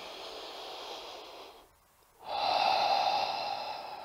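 A man's audible breathing while holding a yoga pose: a faint breath, a short silent pause about two seconds in, then a longer, louder breath that slowly fades.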